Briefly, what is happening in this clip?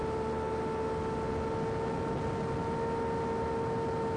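Boat motor running at a steady cruising speed, a constant whine over a broad rushing noise.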